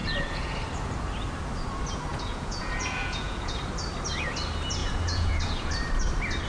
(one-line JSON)
{"title": "Beselich, Niedertiefenbach - quiet village ambience", "date": "2014-04-22 16:30:00", "description": "a well know place from long ago. villages's ambience, afternoon in spring, from slightly above.\n(Sony PCM D50, Primo EM172)", "latitude": "50.44", "longitude": "8.13", "altitude": "203", "timezone": "Europe/Berlin"}